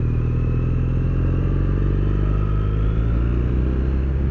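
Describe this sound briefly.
Triumph Bonneville's parallel-twin engine under way.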